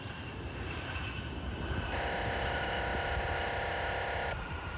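Jet airliner engines running, a steady rumble and hiss, with a cluster of steady tones that starts suddenly about two seconds in and cuts off suddenly about two seconds later.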